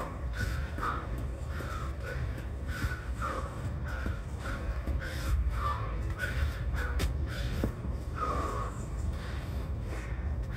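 A person panting hard during strenuous exercise, short forceful breaths coming about twice a second.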